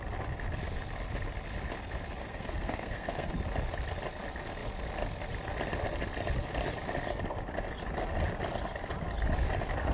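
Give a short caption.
Road bike rolling over a cobbled street: the tyres drum on the stones and the bike rattles continuously, with a low rumble underneath.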